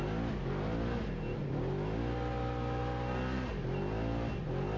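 Polaris RZR side-by-side's engine revving up and dropping back again and again as it is driven hard on a dirt track. It holds high and steady for about a second and a half in the middle, then dips and climbs again.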